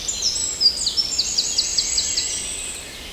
Unnamed Road, Šempas, Slovenia - Trnovo forest - Krnica Lokve
Birds singing in the forest.
Recorded with Sounddevices MixPre3 II and LOM Uši Pro.